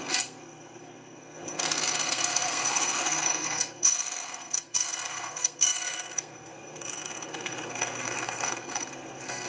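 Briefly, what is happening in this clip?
Small benchtop bandsaw running steadily while its blade cuts thin lite plywood wing ribs, the cutting coming in irregular louder bursts with a few sharp clicks as the pieces are fed and turned.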